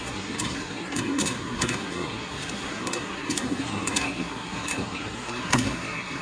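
Claw machine being played: the joystick clicks now and then while the claw's gantry motors run, over a steady mechanical hum.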